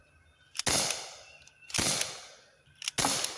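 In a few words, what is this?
BB gun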